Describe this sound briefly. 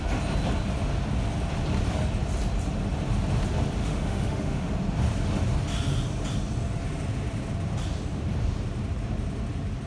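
Running noise of a Sanki Railway Hokusei Line 270-series narrow-gauge electric train heard from inside the carriage.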